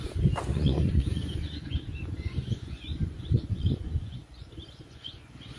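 Wind rumbling on a phone microphone outdoors, with a few dull thumps as someone walks over loose soil. Faint bird chirps can be heard in the background.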